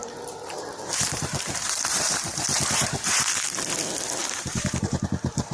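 Hedgehog puffing like a steam locomotive, a rapid run of short huffs that quickens towards the end, with one louder hissing burst about three seconds in. It is the hedgehog's defensive huffing, meant to scare off the person over it.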